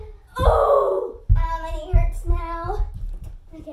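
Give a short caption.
Girls' voices calling out and chattering, with several dull thuds of feet landing on an inflatable tumbling mat.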